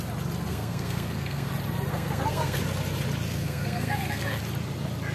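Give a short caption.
A small vehicle engine running steadily at low speed, with people talking over it.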